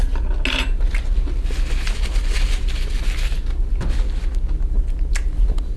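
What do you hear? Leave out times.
A person chewing and biting into a meal of fried capelin, potatoes and Korean-style carrot close to the microphone, with soft crunches and many small clicks.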